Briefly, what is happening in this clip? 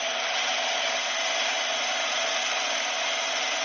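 Mini lathe running while a boring bar cuts dry into an aluminum workpiece, throwing chips: a steady, even machining sound that does not let up.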